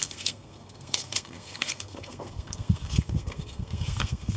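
White paper being rolled up tightly by hand: scattered crisp crinkles and rustles, joined by a duller rubbing sound from about three seconds in.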